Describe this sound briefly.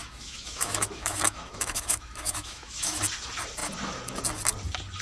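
Paper strips sliding through the slots of a cardboard model, a run of short scratchy rustles and scrapes.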